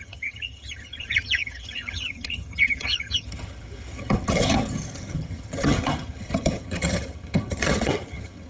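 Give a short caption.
A cat meowing: four drawn-out meows that rise and fall in pitch, one of them sliding down, with small birds chirping in the background. Later comes a fast run of sharp scratching and tearing clicks from a cat clawing and biting at a cardboard box.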